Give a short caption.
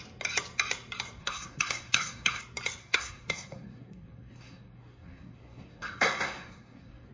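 A utensil knocking and scraping against a plastic tub of rice while seasoned rice and ground meat are mixed together.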